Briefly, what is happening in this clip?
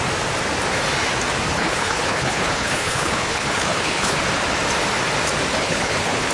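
Steady rush of water from a stream flowing over rocks, with a few brief clicks.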